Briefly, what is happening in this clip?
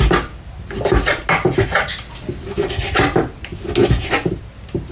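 Kitchen knife cutting raw chicken breast into cubes on a wooden cutting board: irregular knocks of the blade against the board, with soft slicing and rubbing between them.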